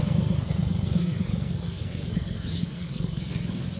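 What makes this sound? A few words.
bird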